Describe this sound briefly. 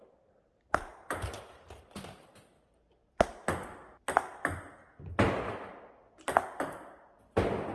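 Table tennis ball being struck with a racket and bouncing on the table: sharp hollow clicks in irregular runs with short pauses, each ringing briefly in the room.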